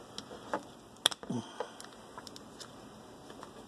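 Small metal pry tool clicking and scraping against the plastic lock tabs of a Power Wheels forward/reverse rocker switch while the housing is pried open: a handful of faint, light clicks, with one sharper click a little over a second in.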